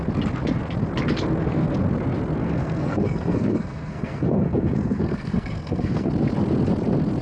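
Steady rumble of traffic on the bridge overhead, with wind buffeting the microphone.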